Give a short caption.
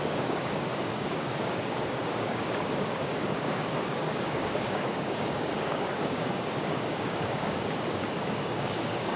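Steady rush of a small forest stream running and splashing down over a rock slab.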